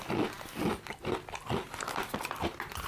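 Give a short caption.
Person chewing a crunchy biscuit, a healthy-style biscuit not sweetened with sugar and palm fat.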